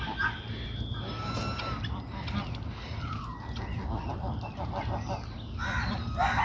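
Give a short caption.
Indian peafowl calling.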